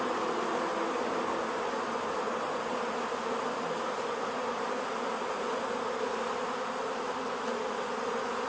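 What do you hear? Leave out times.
A swarm of honeybees in flight, buzzing in one loud, steady, dense hum of many bees at once. The swarm has left its hive and is gathering around the queen on a branch.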